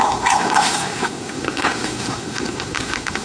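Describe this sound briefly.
Clear plastic knife packaging being pried and peeled open by hand.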